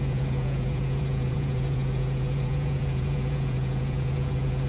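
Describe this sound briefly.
Helicopter in cruising flight, heard from inside the cabin: a steady, loud drone of engine and rotor that holds one low pitch throughout.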